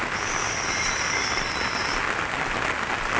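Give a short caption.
Heavy rain falling steadily on a wet street, a dense, even hiss with no break.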